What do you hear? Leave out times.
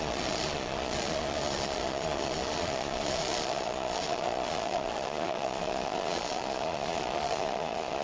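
Washington Metro 2000-series subway car running at speed through a tunnel, heard from inside the car: the steady noise of steel wheels on rail with a constant hum, and scattered clicks from the track.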